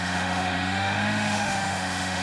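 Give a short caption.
A small engine running steadily throughout.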